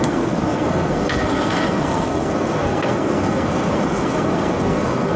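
A metal ladle scooping soup from a stainless steel saucepan, clinking against the pan a few times, over the steady hiss of a pot of water boiling on the stove.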